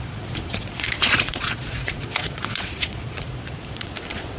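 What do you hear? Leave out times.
Thick slime being squeezed out of a soft plastic squeeze-toy bottle: faint wet crackling and popping with scattered sharp clicks.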